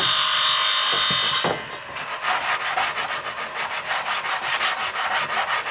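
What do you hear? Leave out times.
Oregon pine boards being sanded.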